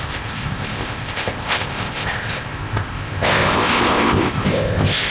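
Rustling of brown packing paper inside a cardboard box as hands dig through it, starting about three and a half seconds in and lasting about two seconds; before that, only faint handling sounds.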